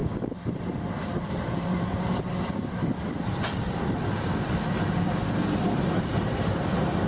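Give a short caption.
Two Genesee & Wyoming Australia GWU-class diesel-electric locomotives running light engine, their diesel engines droning steadily.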